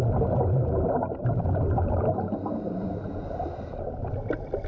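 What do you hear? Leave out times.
Underwater sound through a camera's waterproof housing: scuba regulator breathing over a steady low rumble.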